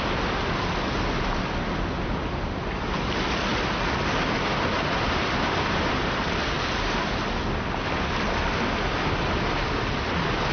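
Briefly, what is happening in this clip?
Small sea waves washing onto a sandy, rocky shore.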